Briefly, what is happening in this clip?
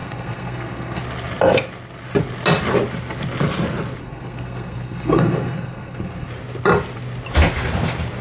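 Cloth straining bag being handled in a glass measuring cup to strain fresh cashew milk. Scattered knocks and clinks against the glass.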